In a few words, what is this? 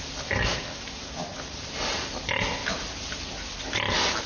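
pig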